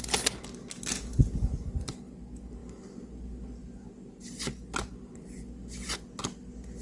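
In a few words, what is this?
foil wrapper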